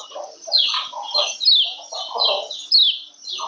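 Female yellow white-eye (kecial kuning) calling: a fast run of high, falling chirps, with lower, harsher chattering notes coming in bursts.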